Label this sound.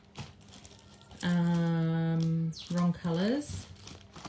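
plastic bag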